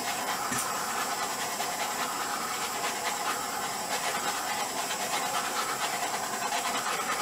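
Handheld butane torch burning with a steady hiss as it is passed over wet acrylic paint, cutting off near the end.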